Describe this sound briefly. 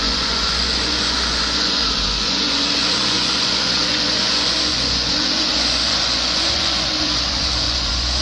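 Mitsubishi Fuso dump truck's diesel engine labouring up a steep climb as the truck approaches and passes close by, its note wavering up and down under load over a deep rumble. A steady high hiss runs behind it.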